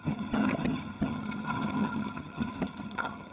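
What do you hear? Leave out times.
Mountain bike rolling along a dirt and gravel trail, heard from a camera on the rider: rattles and sharp knocks from bumps over a steady humming buzz.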